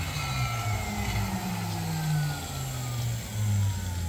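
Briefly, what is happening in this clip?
Valve seat grinder spinning its stone against a Harley Shovelhead cylinder head's valve seat, cutting the seat.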